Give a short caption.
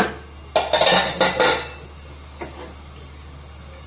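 Kitchen utensils and dishes clinking and knocking as they are handled beside the stove.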